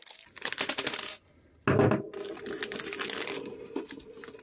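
Plastic packaging rustles, then about two seconds in a small metal tool attachment drops onto a hard surface with a sharp clink and rings on with a steady metallic tone.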